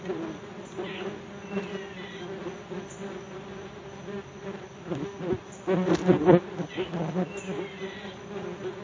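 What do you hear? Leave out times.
Yellow jackets buzzing around a phone's microphone: a steady low wingbeat hum that swells loudly each time one flies close, with occasional sharp clicks.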